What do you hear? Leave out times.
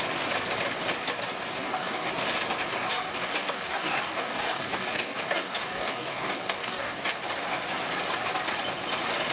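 Tractor-mounted Valentini stone crusher grinding up road asphalt and stony soil: a steady, dense crackle and clatter of crushed stone over the tractor's running engine.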